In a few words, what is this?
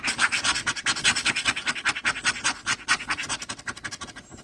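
scratch-off ticket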